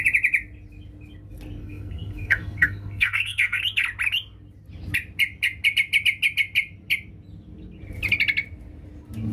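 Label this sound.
bulbul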